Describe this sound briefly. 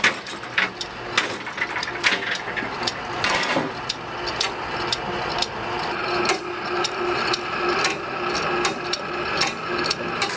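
Manual chain hoist being hauled to lift a stack of steel plate.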